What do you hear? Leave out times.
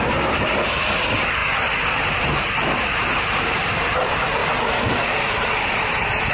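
High-pressure washer jet hissing steadily as it sprays water onto a truck's wheels, tyres and underside, the spray sound changing a little as the jet moves over different surfaces.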